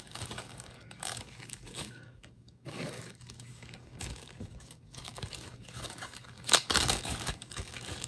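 Plastic packaging crinkling and rustling as jewelry is handled, with scattered light clicks; the loudest rustle comes about six seconds in.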